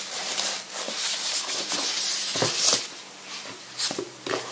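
Rustling and crinkling of a device's white wrapping as it is lifted out of a cardboard box and pulled open. There are a few sharper crackles about two and a half seconds and four seconds in.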